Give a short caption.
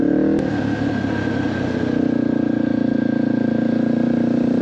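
Dirt bike engine heard from on board while riding, its pitch climbing under throttle and dropping at gear changes several times.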